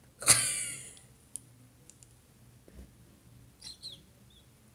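A short, high-pitched squeal from a person's voice about half a second in, dropping slightly in pitch as it fades. Two faint, brief high sounds follow near the end.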